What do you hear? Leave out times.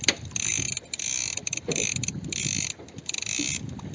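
Fishing reel being worked while a large fish is brought up to the boat on light tackle: a dense, irregular mechanical ticking from the reel's gears, over a low rumble.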